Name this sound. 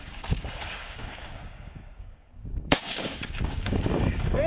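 rifle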